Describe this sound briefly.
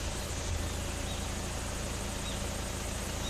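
Outdoor summer ambience of insects.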